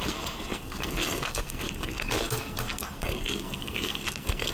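Small plastic spoon scraping chicken salad from the inside of a tin can, making faint scattered clicks and scrapes.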